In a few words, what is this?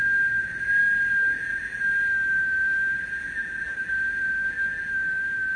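whistling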